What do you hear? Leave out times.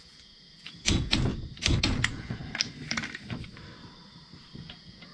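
Hand tools working the crankcase bolts of a two-stroke engine: a run of irregular sharp metallic clicks and knocks as the bolts are tightened.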